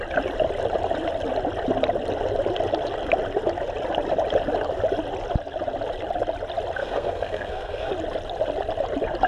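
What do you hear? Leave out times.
Steady rush of flowing river water, recorded underwater.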